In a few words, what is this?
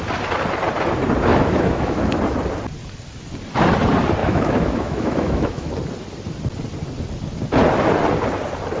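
thunder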